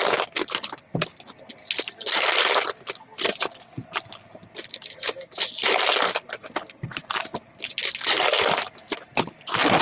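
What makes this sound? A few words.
foil wrapper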